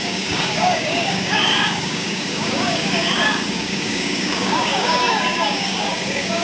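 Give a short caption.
Steady machine hum from a mechanical bull ride's equipment as the bull turns with a rider on it, with people's voices calling out and talking over it.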